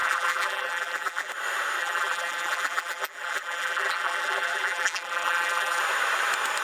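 Propane forge burner running with a steady hiss, broken briefly about five seconds in, with a few faint hammer knocks on the anvil mixed in.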